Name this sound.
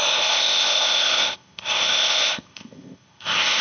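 slot car motor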